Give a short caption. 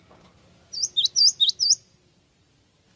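Gelatik wingko (great tit) calling.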